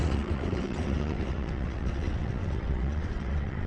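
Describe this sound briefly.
Steady low rumble of truck engines and road traffic.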